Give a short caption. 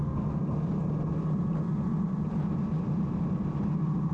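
Motorbike engine running at a steady cruising speed, with wind rushing over the microphone.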